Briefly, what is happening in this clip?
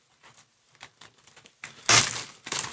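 A trading card box being opened by hand, its packaging tearing and crackling.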